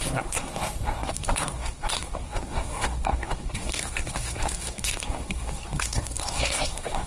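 Wet chewing and lip-smacking on a mouthful of fried rice and curry, as irregular sharp clicks and smacks a few times a second, along with fingers squishing through rice on a plate.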